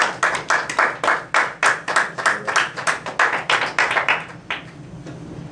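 Small audience clapping in welcome, a quick even run of hand claps at about four a second that dies away about four and a half seconds in.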